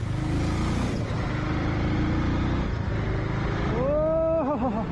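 Motorcycle engine running steadily under the rider, with wind and road noise. About four seconds in, a short pitched sound rises and then wavers.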